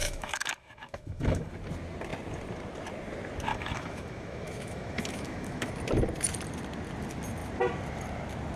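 Pickup truck getting out-of sounds: the low cab rumble cuts off about half a second in, keys jangle, the driver's door clicks open, and the door slams shut about six seconds in. A short horn chirp follows near the end, over a steady outdoor rush of wind and water.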